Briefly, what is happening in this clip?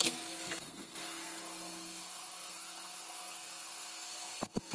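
Pneumatic brad nailer firing nails into pine, sharp shots in clusters of a few at a time, over a steady low hum.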